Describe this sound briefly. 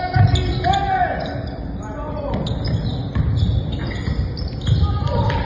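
A basketball bouncing on a hardwood gym floor as a player dribbles, with indistinct voices of players and onlookers calling out.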